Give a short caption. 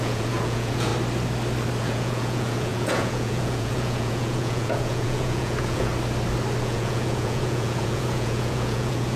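Steady low electrical hum and room noise from counter machinery.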